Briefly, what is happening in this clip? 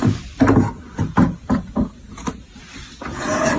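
A wooden pull-out spice rack loaded with glass shaker jars gives a run of sharp clicks and rattles as it is handled.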